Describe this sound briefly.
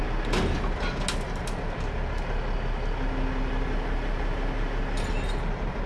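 Peterbilt V100 rotator wrecker's diesel engine running steadily while its boom lifts a bucket truck. A few sharp knocks come through.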